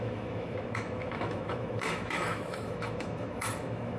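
Metal mounting plate of a Deepcool Captain 240 EX CPU cooler bracket being pressed onto the standoff screws on a motherboard: light metal clicks and taps, with three sharper clicks, two close together about two seconds in and one more about a second and a half later.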